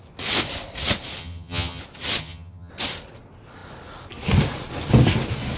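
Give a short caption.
Handling noises from unpacking and turning over a new car wheel.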